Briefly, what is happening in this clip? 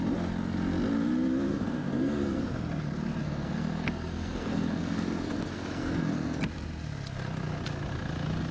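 Dirt bike engine running up close while being ridden, its pitch rising and falling with the throttle.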